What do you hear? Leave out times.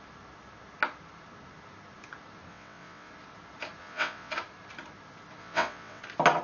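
Small screwdriver and wire ends clicking and tapping against plastic screw terminal connectors on a wooden board as wires are fastened in.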